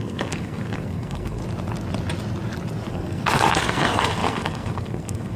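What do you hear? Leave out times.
Shredded mozzarella being handled and sprinkled over noodles in a frying pan.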